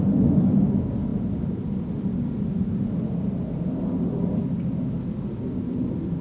海埔路181巷, Xiangshan Dist., Hsinchu City - On the river bank
On the river bank, There are fighters taking off in the distance, Zoom H2n MS+XY